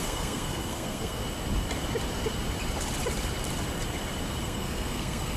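Steady outdoor background hum, with a thin steady high tone over it and a few faint, short bird chips in the middle.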